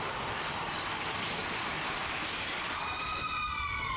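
Mine-train roller coaster cars running through a tunnel on their track with a steady loud rumble and rattle. About three seconds in, a rider lets out a long high whoop that slides down in pitch.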